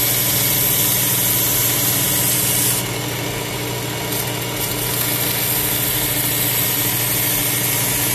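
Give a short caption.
Work Sharp Ken Onion Edition sharpener with its blade grinding attachment running with a steady motor hum, while a Damascus steel straight razor is honed on its abrasive belt. The blade's contact with the belt adds a high grinding hiss in two long passes.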